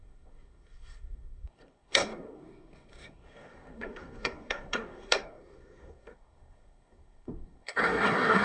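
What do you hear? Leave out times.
A few light clicks and knocks, two of them sharper with a brief ring.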